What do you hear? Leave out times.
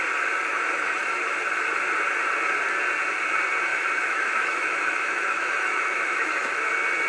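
Steady, even static hiss from a Cobra 2000 GTL SSB CB radio's receiver on lower sideband, with no readable voice in it: band conditions are poor.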